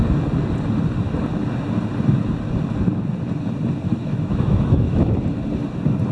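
Wind buffeting the microphone of a camera riding on a moving dog sled: a steady low rumble.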